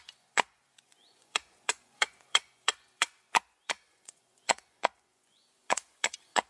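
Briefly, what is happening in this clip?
A hand hatchet chopping into a stick of wood braced on a log chopping block.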